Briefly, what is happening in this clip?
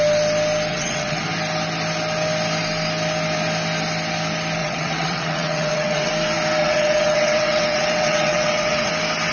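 Catalytic converter carbon cleaning machine running: a steady machine whine over a strong even hiss, like a vacuum cleaner, holding constant throughout.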